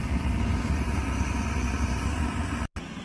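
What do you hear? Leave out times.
Max Sievert gasoline blowtorch burning, its pressurised flame jet making a steady, noisy rushing sound.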